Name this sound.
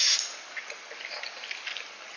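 slurping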